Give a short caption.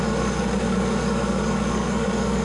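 Stainless-steel sugar grinding mill running steadily, its motor and grinder humming as it mills sugar into powder.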